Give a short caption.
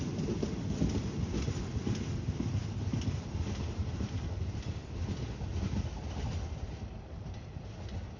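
Passenger coaches rolling slowly over a set of railway points, a steady low rumble with wheels clicking over the rail joints and switch gaps.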